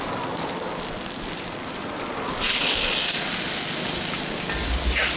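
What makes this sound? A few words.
frying food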